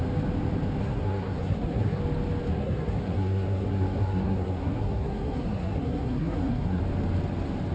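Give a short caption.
Bombardier Challenger 605 in flight, heard inside the cockpit: a steady rush of airflow over a low hum from its two rear-mounted CF34 turbofans. A faint steady tone runs through it and sinks slightly in pitch.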